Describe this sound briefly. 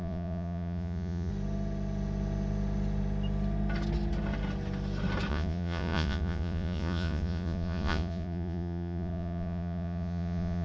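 Yanmar excavator's diesel engine running steadily, heard from inside the cab, with higher hydraulic tones coming and going as the arm and bucket move.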